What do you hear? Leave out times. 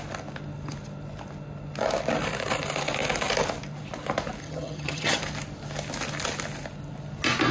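Plastic mailer bag crinkling and tearing as it is pierced with a pen and ripped open by hand, in irregular rustling bursts.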